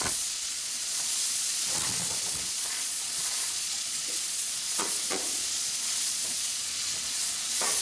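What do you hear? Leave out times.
Steak searing on a hot gas flat-top griddle: a steady sizzle throughout.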